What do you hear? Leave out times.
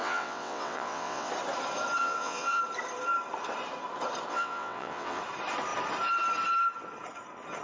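Tram running along its track, the wheels squealing in short high tones again and again, with scattered sharp clicks from the rails.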